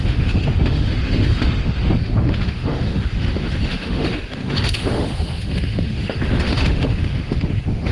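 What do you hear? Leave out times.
Mountain bike riding down a dirt singletrack: wind rushing over the microphone, with the tyres rolling over dirt and dry leaves and the bike rattling over bumps.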